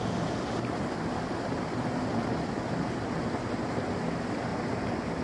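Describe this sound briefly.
Running water from garden fountains splashing steadily.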